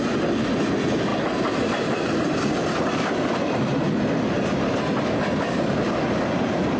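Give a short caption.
Freight cars of a long mixed-freight manifest train rolling past on steel wheels, a loud, steady, continuous train noise.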